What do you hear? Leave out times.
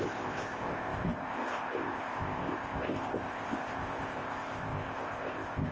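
A freight train's loaded open box wagons rolling steadily past, a continuous rail rumble with the wheels clicking over the rail joints at irregular intervals.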